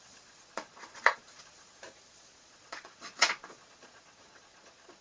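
Light, scattered taps and clicks, about six in all with two louder ones, as small laser-cut wooden earring blanks are picked up and set down one by one on a film-covered cardboard box.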